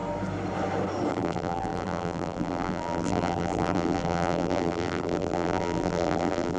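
Twin-engine jet airliner flying low overhead, its engines making a loud, steady rumbling roar.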